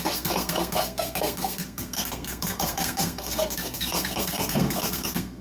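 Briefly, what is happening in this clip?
A utensil stirring thick hummus in a bowl.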